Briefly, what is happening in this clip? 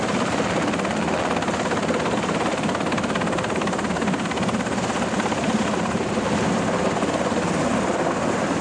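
MH-60R Seahawk helicopter's twin turboshaft engines and main rotor running loud and steady as it lifts off a ship's flight deck and hovers overhead.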